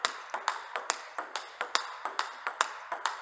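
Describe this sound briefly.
A table tennis drive rally.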